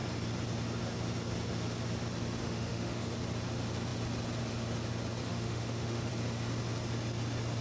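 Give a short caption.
Single-engine light aircraft in level flight, heard from inside the cockpit: a steady low engine and propeller drone over a broad hiss of airflow, unchanging throughout.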